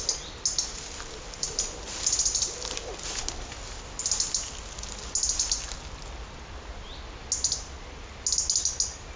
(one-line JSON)
{"title": "Foxley Woods, Foxley, Dereham, UK - Birds in Foxley Woods by Ali Houiellebecq", "date": "2020-06-17 12:00:00", "description": "Walking through some dry grass to listen to birds in the trees during a warm, sunny day in June during the Covid-19 Lockdown in Norfolk in the UK. Recording made by sound artist Ali Houiellebecq.", "latitude": "52.76", "longitude": "1.04", "altitude": "55", "timezone": "Europe/London"}